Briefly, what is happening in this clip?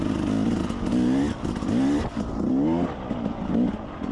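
Enduro motorcycle engine running as it is ridden, its pitch rising and falling again and again with the throttle.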